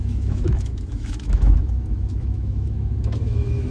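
Car running, a steady low rumble of engine and road noise heard from inside the car, swelling briefly about one and a half seconds in.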